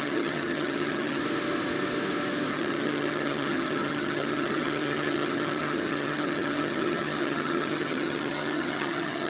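Steady mechanical hum with several held tones, its pitch pattern shifting slightly near the end, with a few faint ticks.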